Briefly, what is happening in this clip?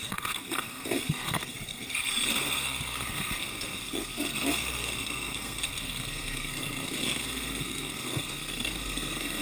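Dirt bike engine running and being revved.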